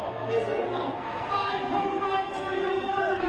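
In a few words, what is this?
bat hit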